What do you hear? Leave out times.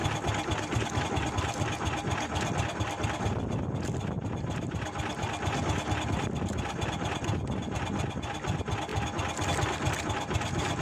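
Small fishing boat's engine running steadily.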